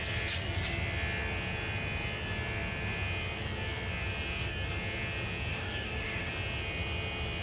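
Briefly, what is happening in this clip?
Electric hair clippers buzzing steadily while cutting hair, with a few brief clicks.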